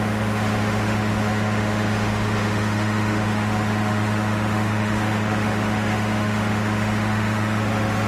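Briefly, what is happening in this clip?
Small open-cockpit light aircraft's engine and propeller running steadily in flight at a constant pitch.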